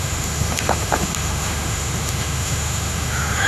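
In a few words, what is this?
rooster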